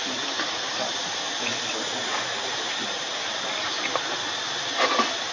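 Steady high-pitched insect drone, crickets or cicadas, over a constant hiss, with a few faint short sounds about five seconds in.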